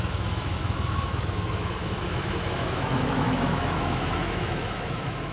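Steady low rumbling background noise, with a faint pitched hum that swells about three seconds in.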